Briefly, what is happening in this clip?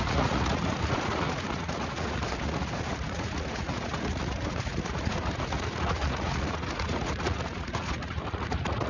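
Rushing wind and water noise aboard a bass boat running at high speed, with air buffeting the microphone and the outboard motor's low rumble underneath.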